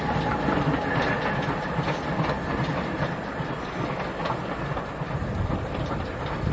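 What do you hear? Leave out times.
Steam tank locomotive working along the line.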